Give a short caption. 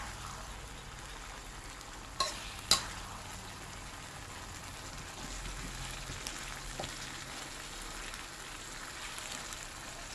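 Minced pork and tomato sauce frying in a wok, a metal spatula stirring and scraping with irregular sharp clicks against the wok over a low sizzle.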